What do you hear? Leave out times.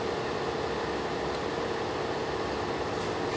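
Diesel railcar standing at a station, heard from inside the car: a steady engine hum under even noise.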